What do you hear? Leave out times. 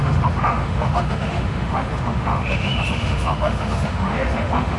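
Men's voices talking back and forth at a distance, over a steady low rumble.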